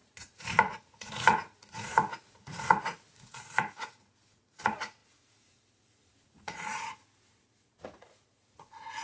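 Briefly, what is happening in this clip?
Knife chopping onion on a plastic cutting board: irregular knocks of the blade striking the board.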